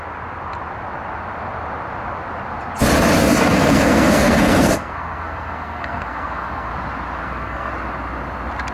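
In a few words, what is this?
balloon burner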